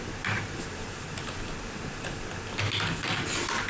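Computer keyboard keys being typed: a single keystroke about half a second in, then a quick run of keystrokes near the end.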